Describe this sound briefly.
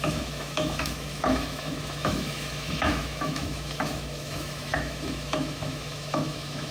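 Wooden spoon stirring and scraping chopped onions and cubed tomatoes frying in oil and butter in a stainless steel kadai, with irregular knocks of the spoon against the pan.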